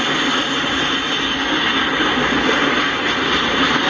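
Freight train's covered hopper cars rolling past, a steady, even noise of steel wheels running on the rails.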